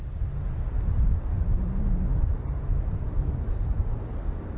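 Low, steady rumble of a jet aircraft's engines on the runway, heard from afar and mixed with wind buffeting the microphone.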